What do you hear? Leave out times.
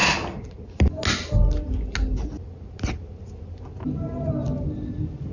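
Sharp clicks and clacks of small parts and tools being handled on a workbench.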